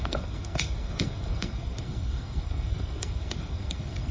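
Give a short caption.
Small fire of birch bark and twigs crackling in a portable fire grill.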